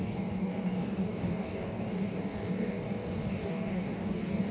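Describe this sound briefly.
Steady, low machine drone that holds at an even level without pause, like a running engine or machinery.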